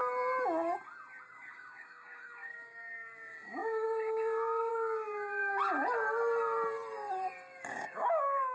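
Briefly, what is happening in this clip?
Miniature schnauzer howling along with a howling dog played through a laptop speaker.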